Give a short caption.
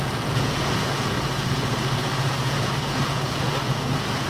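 Box truck engine heard from inside the cab while driving, over a steady hiss of rain and wet road. The engine tone climbs as the truck speeds up.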